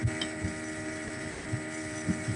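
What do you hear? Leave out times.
Steady electrical hum with a stack of fixed tones.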